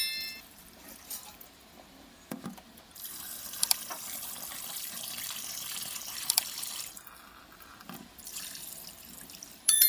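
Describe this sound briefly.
Tap water pouring into a steel bowl of rice in a sink and swished by hand as the rice is rinsed, the flow coming and going in stretches.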